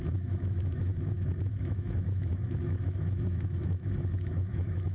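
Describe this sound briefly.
Loud, steady low rumble of wind buffeting and road vibration picked up by a camera mounted on the handlebars of a moving road bike.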